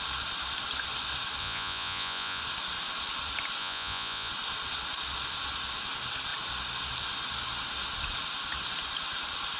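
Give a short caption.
Waterfall pouring steadily into a stream, a constant rushing wash of water with little sharp splashes now and then.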